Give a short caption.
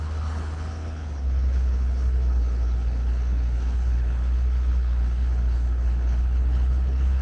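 Bobcat S450 skid steer loader's diesel engine running under load as the machine drives and turns.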